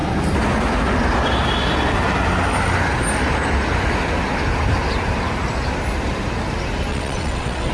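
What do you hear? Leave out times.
Steady outdoor street noise with road traffic running throughout, no single event standing out.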